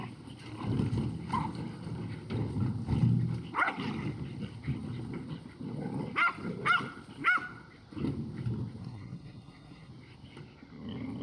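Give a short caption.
Several dogs, black mouth cur hog dogs among them, growling continuously as they bite and tug at a wheelbarrow, with clusters of short high yips and whines breaking in from time to time.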